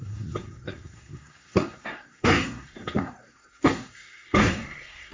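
Heavy hammer blows on a steel pin or drift set on a motorcycle crankshaft half, driving the part home. There are about six sharp metal-on-metal strikes starting about one and a half seconds in, each with a short ringing tone.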